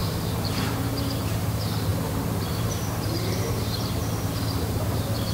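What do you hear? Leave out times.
Small birds chirping busily, with a short low call repeated a handful of times, over a faint steady low hum.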